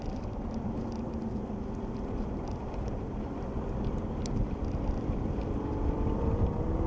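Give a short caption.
Heavy wind buffeting the microphone on an open-top Aston Martin DB9 Volante at speed, with the car's V12 engine running underneath.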